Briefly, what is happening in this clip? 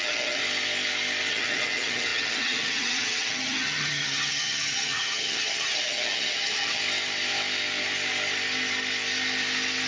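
Petrol brush cutter running steadily at cutting speed, its engine hum and the hiss of the spinning head cutting grass.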